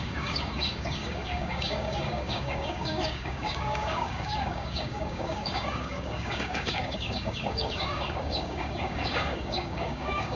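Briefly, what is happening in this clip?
Chickens clucking in the background, with repeated short scraping strokes from a knife working a fish on a wooden chopping board.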